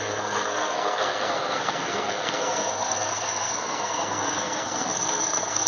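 HAL Rudra armed helicopter flying low past, its rotor and engine noise steady and loud, with a high whine held over it.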